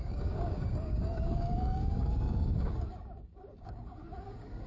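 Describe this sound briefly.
Traxxas Slash RC truck driving on pavement, heard from a camera taped to its body. Its electric motor and drivetrain whine, rising and falling in pitch with the throttle, over a loud rumble and rattle from the tyres and chassis.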